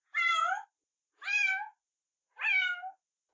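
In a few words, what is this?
cat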